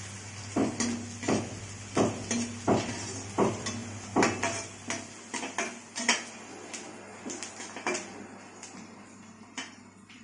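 A perforated steel spatula scraping and clinking against an iron kadhai while chopped onions are stirred as they fry, about one stroke every second or less. The strokes thin out and soften in the last few seconds.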